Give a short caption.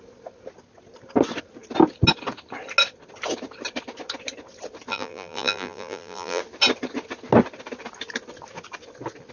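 Chewing and mouth sounds of people eating sushi rolls, with scattered clicks and taps of wooden chopsticks on the board and soy-sauce dish; a few taps stand out louder than the rest.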